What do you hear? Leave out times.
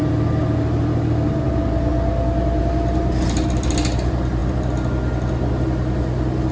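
Inside a New Flyer D60LFR articulated diesel bus under way, its Cummins ISL9 engine running steadily with the drivetrain's hum.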